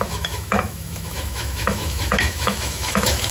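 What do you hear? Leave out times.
Cubed raw beef sizzling as it goes into hot oil with fried onions, stirred with a wooden spatula that clicks and scrapes against the pot.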